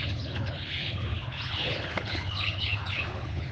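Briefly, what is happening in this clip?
Small birds chirping a few times.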